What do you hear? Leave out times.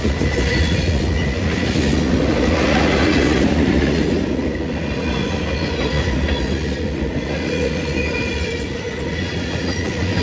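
Cars of a CSX manifest freight train rolling past on the rails, wheels clicking over the track and a steady wheel squeal running under the rumble, the noise swelling and easing as the cars go by.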